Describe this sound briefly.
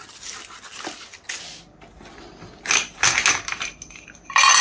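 Sticks of dustless school chalk clinking and clattering against one another as handfuls are taken out of a cardboard box.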